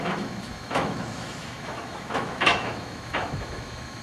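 A few short, sharp sounds about a second apart as a person drinks a thick blended food mixture from a plastic water bottle and lowers it; the sharpest comes right at the start.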